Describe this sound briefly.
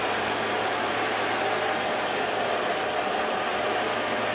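Bissell TurboClean PowerBrush Pet compact carpet cleaner running steadily, a constant motor and suction drone with a faint high whistle, as it cleans a stained rug.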